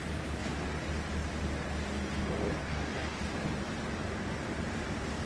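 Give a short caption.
Steady din of spinning-mill machinery running.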